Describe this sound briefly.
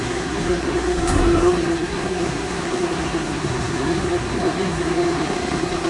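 Hydraulic drive of a FAMAR four-roll plate bending machine running under automatic CNC control, a steady hum. Four short clicks are spread through it as the rolls move from one program step to the next.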